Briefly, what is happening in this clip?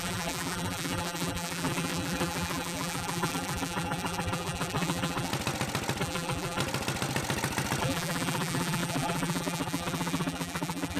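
Small gasoline engine of a custom chopper-style minibike running just after being pull-started, with a rapid, even firing beat.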